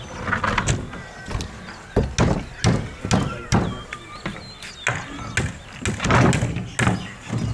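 Irregular knocks and clatters of wooden shuttering planks and battens being handled and struck on a concrete roof, with several sharp knocks close together about two-thirds of the way through.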